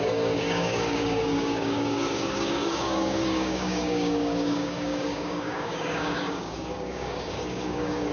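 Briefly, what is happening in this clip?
Several 410 sprint car V8 engines running on the dirt oval during hot laps.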